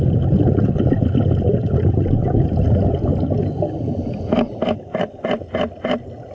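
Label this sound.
scuba regulator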